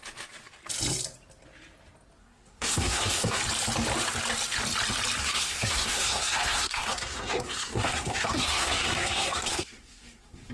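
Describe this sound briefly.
A wet dishcloth being rubbed and lathered with a bar of soap at a stainless steel sink, with soft rubbing and squelching.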